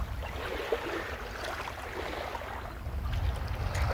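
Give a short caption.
Small lake waves lapping gently against the shore and pier.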